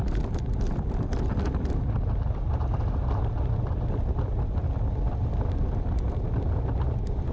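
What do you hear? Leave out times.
Wind buffeting the microphone of a bicycle-mounted camera riding at about 41 km/h: a loud, steady low rumble.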